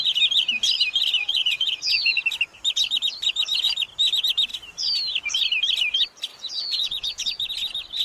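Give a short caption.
Caged songbirds in an aviary chirping.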